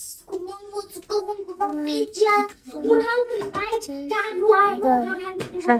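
A young girl singing a short tune in held notes that step up and down, with a brief hiss right at the start.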